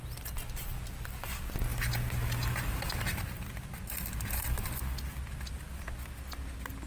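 Light, scattered crunches and clicks of bare feet walking on dry, cracked mud crust, with one louder dull thump about two seconds in that fades over a second.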